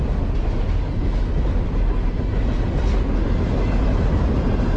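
Freight train of container-loaded flatcars rolling past close by: a loud, steady rumble of steel wheels on the rails.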